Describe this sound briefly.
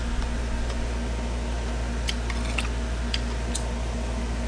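Metal spoon clinking and scraping on a ceramic plate while eating fried rice: scattered light clicks at an irregular pace, over a steady low hum.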